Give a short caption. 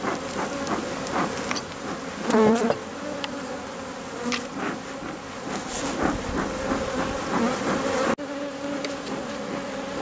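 Honeybees buzzing in a dense, steady hum around an opened hive, with a few short knocks and clicks as the wooden frames are handled.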